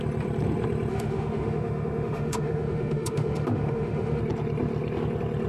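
An engine idling steadily, with an even low pulse, and one sharp knock a little over three seconds in.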